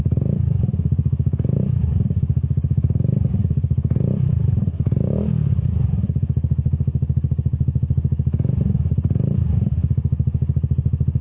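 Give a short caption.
Honda S-Wing 125 scooter's single-cylinder four-stroke engine running through a Turbo Kits exhaust with the baffle removed.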